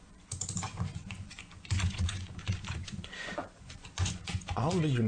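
Computer keyboard typing: a quick run of key clicks as a word in a query is deleted and retyped, stopping about three and a half seconds in.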